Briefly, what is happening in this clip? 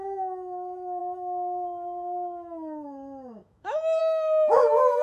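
A dog howling in long drawn-out howls.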